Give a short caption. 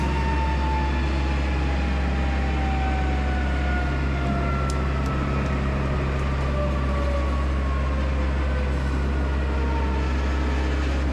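John Deere 60G excavator running steadily with a Baumalight brush mulcher head working.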